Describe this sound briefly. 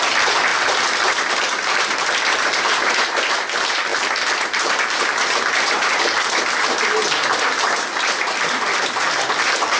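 A roomful of people applauding: sustained, even clapping that keeps going at one level throughout.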